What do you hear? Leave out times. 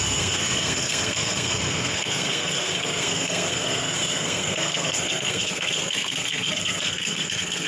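A motor or engine running steadily, with a few faint light clicks.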